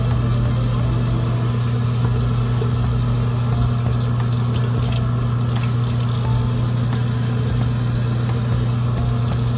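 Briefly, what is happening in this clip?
Water running steadily from a bathroom tap: a continuous, even rushing hiss with a steady low hum under it.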